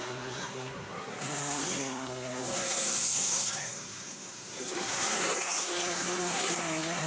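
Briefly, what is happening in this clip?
Race car engines passing one after another, a loud run of exhausts rising in pitch under acceleration and dropping back at gear changes.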